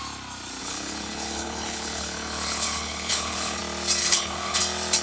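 Small engine of a grass-cutting machine running steadily. Its pitch rises about half a second in, then holds, with a few sharp ticks near the end.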